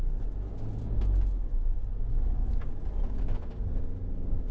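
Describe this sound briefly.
Motorhome cab noise while driving slowly: a steady low engine and road rumble with scattered knocks and rattles.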